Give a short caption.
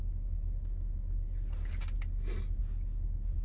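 Steady low rumble of a car's running engine heard inside the cabin.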